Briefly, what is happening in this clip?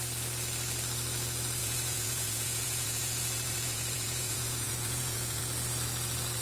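Grizzly belt grinder/buffer's electric motor and sanding belt running with a steady hum and whir, as a steel broadhead is ground against the belt, throwing sparks.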